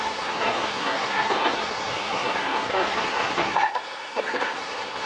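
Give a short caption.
A wine bottling line running: the labelling machine's steady mechanical clatter mixed with many small clicks of glass bottles moving along the conveyor.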